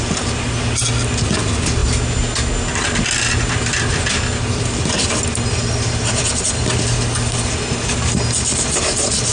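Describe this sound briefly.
Fillet knife scraping and rubbing along a plastic cutting board as fish fillets are skinned, with scattered short clicks and taps, over a low steady hum.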